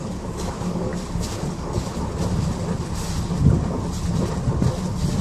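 Water rushing and churning into a canal lock through the upstream gate sluices as the lock fills: a steady rushing rumble.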